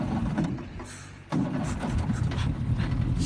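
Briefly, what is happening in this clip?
Mercury 50 outboard motor running with a steady engine note.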